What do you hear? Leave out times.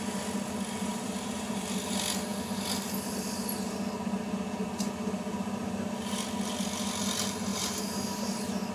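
Lumberjack DP13-580B bench drill press running steadily at medium speed with a 4 mm bit, its motor hum constant.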